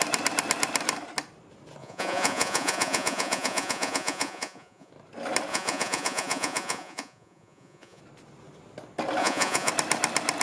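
Electric domestic sewing machine stitching fabric in four runs of rapid, even stitches, each lasting about two seconds, with short pauses between them.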